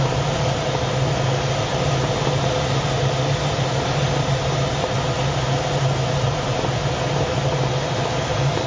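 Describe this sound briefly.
Steady rush of airflow with a low, even hum inside the cockpit of a DG-505 two-seat glider on final approach, its airbrakes extended.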